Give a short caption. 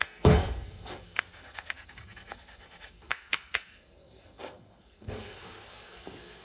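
Disc brake pads clicking and knocking together as they are handled.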